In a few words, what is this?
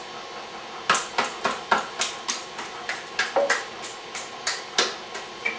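tapping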